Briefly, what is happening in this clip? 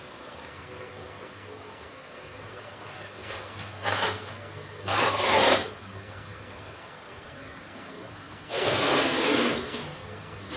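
Masking tape being pulled off the roll in short hissing, rasping strips and pressed down onto a painted wall.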